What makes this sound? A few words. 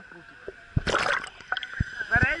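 underwater splash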